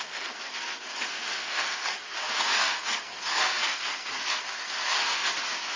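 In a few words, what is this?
plastic bag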